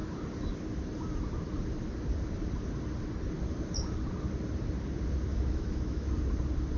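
Steady low outdoor rumble, growing a little louder near the end, with a few faint short chirps above it.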